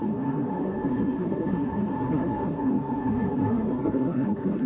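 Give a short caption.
Motorised rail drezine (track inspection trolley) running along the rails: a steady engine and running rumble with a whine that slowly creeps higher in pitch.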